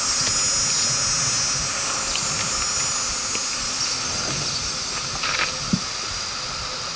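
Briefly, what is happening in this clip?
Insects calling steadily in a high, continuous trill.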